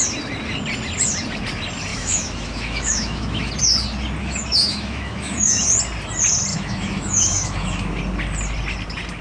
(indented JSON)
{
  "title": "Berlin, Treptow, allotment garden area - birds in bush",
  "date": "2011-10-09 15:05:00",
  "description": "berlin treptow, allotment garden area, birds in bush, city sounds",
  "latitude": "52.48",
  "longitude": "13.47",
  "altitude": "34",
  "timezone": "Europe/Berlin"
}